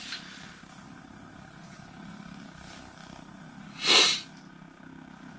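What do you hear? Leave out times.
Portable heater running with a low steady hum.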